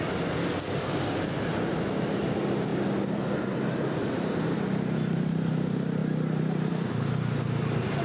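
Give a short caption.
Jet engines of an Airbus A330-900 (Rolls-Royce Trent 7000s) arriving to land: loud, steady jet noise.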